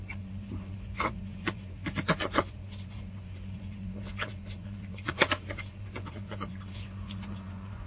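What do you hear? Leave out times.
Close-up eating sounds.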